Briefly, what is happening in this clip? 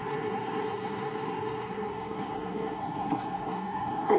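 HAMAC TS series skid steer loader running with its backhoe attachment digging, a steady droning hum with a whine on top. A few short knocks and clanks break in now and then.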